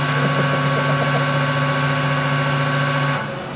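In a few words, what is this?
filling machine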